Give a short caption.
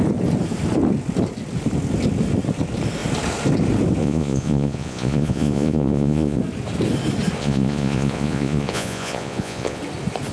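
Wind buffeting the microphone in irregular gusts of low rumble, over street ambience with passers-by talking.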